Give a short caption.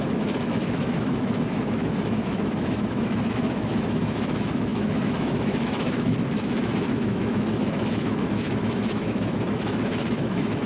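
Steam-hauled special train running at speed, heard from on board close to the locomotive: a steady rumble and rush of wheels on rails with the engine working.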